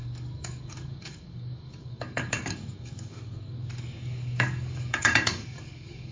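Metal cake pan clinking and scraping against a ceramic plate as it is opened and lifted off a freshly baked sponge cake. Scattered light clicks lead into a cluster of clinks around two and a half seconds in, and the loudest clatter comes around five seconds in.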